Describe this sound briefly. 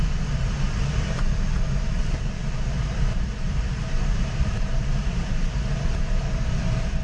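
Steady rumble and rush of airflow over an ASK 21 glider's canopy and airframe, heard inside the closed cockpit.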